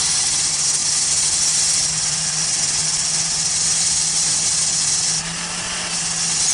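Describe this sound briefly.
Turbocharged 1.5-litre Toyota Avanza Veloz under way at high speed: a steady engine drone under a loud, high turbo whistle that sweeps up in pitch again several times after brief dips in level as the turbo spools.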